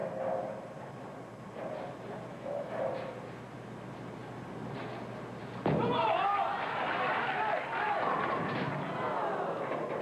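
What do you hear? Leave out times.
Bowling ball rolled down a lane into the pins, with the arena crowd murmuring during the approach.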